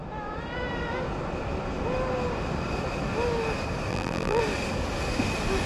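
Zip-line trolley pulley running along the steel cable: a steady rolling hiss with a faint high whine, growing louder as the rider nears. A few short calls sound over it in the first half.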